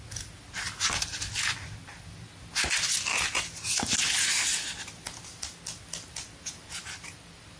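Paper pages of a small paperback booklet being turned by hand: faint rustles and flicks, busiest about two and a half to four and a half seconds in, then a few light ticks.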